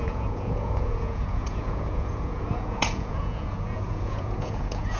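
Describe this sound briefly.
Outdoor ambience at a youth football match.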